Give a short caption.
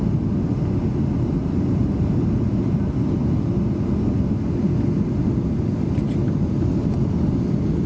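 Steady low rumble inside the cabin of a Boeing 737-800 on final approach, from its CFM56-7B26 engines and the airflow past the airframe, at an even level.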